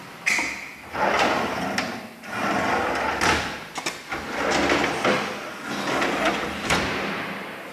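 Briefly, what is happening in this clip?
Kitchen cabinet drawers sliding open and shut several times: a rushing slide on the runners, with about five sharp knocks as the drawers hit their stops.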